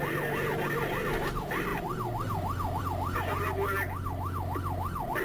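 Fire engine's siren in yelp mode, its pitch swinging rapidly up and down about three times a second, heard from inside the cab with the truck's engine running steadily underneath.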